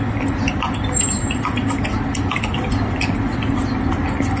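British Shorthair cat lapping yogurt from a small cup: faint, sharp wet tongue clicks, irregular, about one a second.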